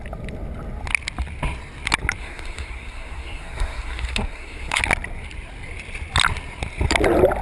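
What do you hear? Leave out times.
Water sloshing and gurgling around a GoPro camera as it moves at the surface and under water, with frequent sharp clicks and knocks on and off throughout.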